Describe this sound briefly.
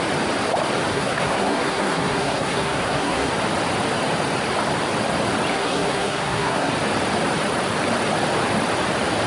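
Steady rush of a flowing river, with a few brief sharp sounds standing out now and then.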